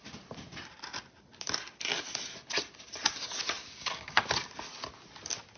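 A page of a hardcover picture book being turned: paper rustling and crinkling with scattered small clicks of handling, busier from about a second in.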